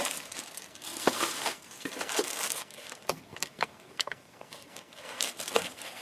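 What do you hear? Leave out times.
Clear plastic packing bags crinkling and rustling in irregular bursts as the wrapped fan parts and the packing insert are handled and lifted out.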